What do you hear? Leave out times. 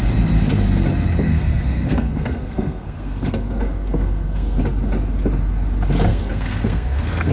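Car cabin sound on a wet road: a steady low engine and road rumble.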